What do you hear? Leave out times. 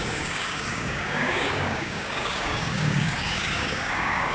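Wind rushing over a phone microphone while riding a bicycle, with tyre noise on the road and several swells as traffic passes alongside.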